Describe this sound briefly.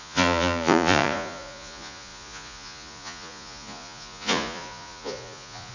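Steady sizzle of chicken breast cooking in a closed combination grill and panini press, with several loud clatters of dishes and food processor parts being handled.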